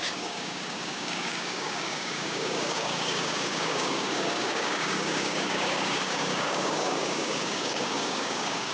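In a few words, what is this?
background noise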